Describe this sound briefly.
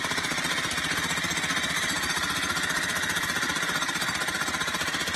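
Corded electric demolition hammer (jackhammer) running, its chisel bit pounding into packed soil and rubble with loud, rapid, continuous blows.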